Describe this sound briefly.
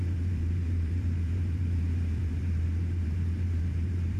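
Cabin noise of a de Havilland Canada Twin Otter in cruise, heard from inside the cabin: its two PT6A turboprop engines and propellers running steadily, a loud, even low drone.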